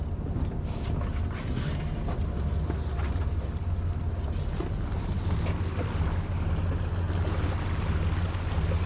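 Charter fishing boat's engine running with a steady low rumble, with sea water washing and churning along the hull and wind buffeting the microphone.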